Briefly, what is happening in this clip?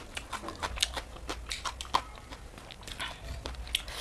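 Close-miked chewing of crunchy raw cabbage salad, with many crisp crunches and mouth clicks.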